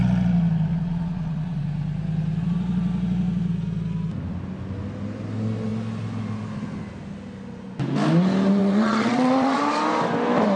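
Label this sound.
car engine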